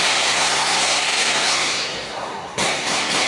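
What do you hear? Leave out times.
Airsoft guns firing rapid bursts in a large, echoing indoor hall.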